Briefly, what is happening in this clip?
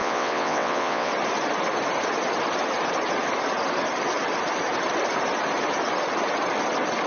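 Fast mountain stream rushing over rocks in a steady, unbroken rush of water.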